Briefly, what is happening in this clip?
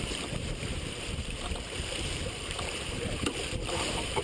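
Steady rush of water and spray along the hull of a Merit 25 sailboat heeled over and sailing upwind, with wind buffeting the microphone as a heavy low rumble.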